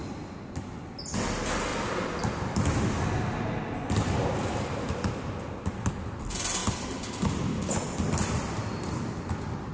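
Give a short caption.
Basketballs bouncing on a gym floor as several players dribble and shoot, a steady run of sharp thuds echoing in a large hall.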